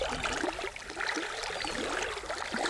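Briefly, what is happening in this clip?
Shallow water washing and trickling at the shoreline as the tide comes in, with scattered small clicks and ticks.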